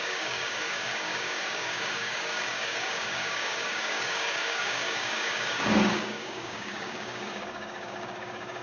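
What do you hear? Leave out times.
Loud, steady hiss of steam escaping from a burst large-diameter steam pipeline.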